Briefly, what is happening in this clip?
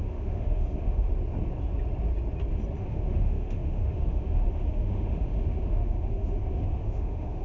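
Passenger train running at speed, heard from inside the carriage: a steady low rumble of wheels on the track.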